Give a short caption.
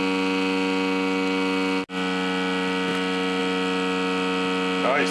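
Countertop vacuum sealer's pump motor running with a loud, steady hum as it draws the air out of a bag.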